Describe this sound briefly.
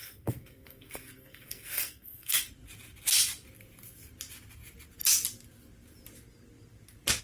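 Metal sections of a TREKOLOGY collapsible trekking pole clicking and clacking as the pole is unfolded, extended and locked, with short scraping rasps between the clicks. About a dozen sharp, irregular clicks.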